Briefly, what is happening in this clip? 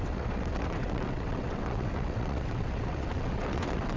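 Steady rush of wind on the microphone of a camera riding on a moving motorcycle, with engine and road noise beneath it and short buffets here and there.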